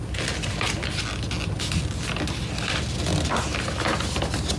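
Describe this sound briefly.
Sheet of recycled paper being folded and creased by hand: irregular rustling and crinkling, with short crackly strokes as the folds are pressed flat.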